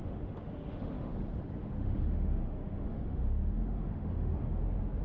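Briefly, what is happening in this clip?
Steady low rumble of a city street.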